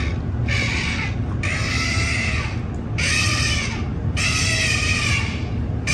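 Recorded animal calls played through a phone speaker: a run of drawn-out pitched calls, each about a second long, separated by short gaps.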